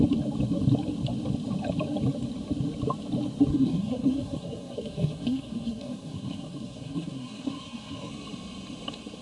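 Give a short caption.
Underwater ambience picked up through a camera housing on a reef dive: a steady wash of water noise full of fine crackles, swelling and easing.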